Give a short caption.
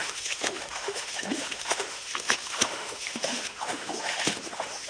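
Irregular crackling and rustling of leaves and twigs, with footsteps, as people push on foot through dense ferns and undergrowth.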